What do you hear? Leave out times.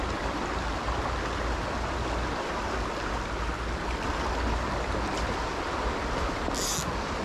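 Shallow rocky brook running steadily over stones and riffles.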